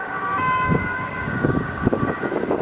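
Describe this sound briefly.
Ambulance siren on an emergency run, sounding as steady held tones over road traffic.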